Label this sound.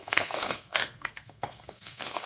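plastic packaging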